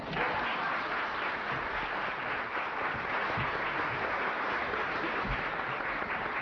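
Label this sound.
audience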